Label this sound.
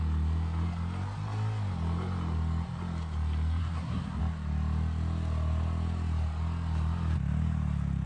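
motorcycle engine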